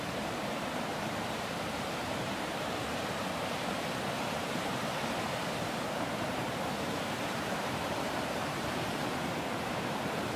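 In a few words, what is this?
stream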